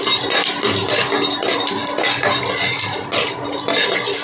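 Steel ladle stirring a tempering of mustard seeds, urad dal and curry leaves in oil in a stainless steel kadai, clinking and scraping against the pan in quick irregular strokes.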